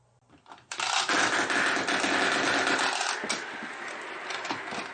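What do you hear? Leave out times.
Marbles clattering and rolling along a wooden marble-run track.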